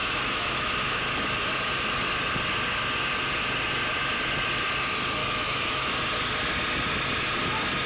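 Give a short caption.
Fishing boat's engine and the pumps feeding its deck water sprays running steadily and loudly, with the rush of the sprays over the sea.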